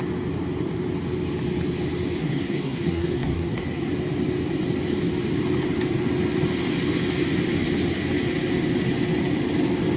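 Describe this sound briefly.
Kubota DC-93 rice combine harvester's diesel engine and cutting machinery running steadily under load while it cuts rice, with a steady hum, growing gradually louder as the machine comes closer.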